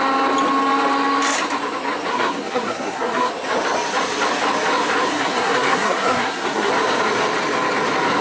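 Iyotetsu Type 50 tram's nose-suspended traction motors whining, the pitch rising slowly, until power cuts off about one and a half seconds in. After that the car rattles and clicks over the track, with a fainter whine, and a short hiss comes near the end.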